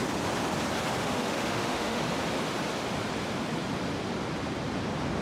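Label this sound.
ocean surf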